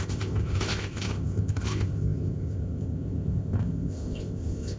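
Rustling of a paper-and-plastic medical dressing wrapper handled in gloved hands as a transparent film dressing is unwrapped, in several short crinkling bursts with a single sharp click about three and a half seconds in, over a low steady hum.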